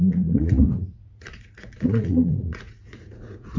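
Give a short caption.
Fisher & Paykel SmartDrive washing machine motor spun by hand as a generator.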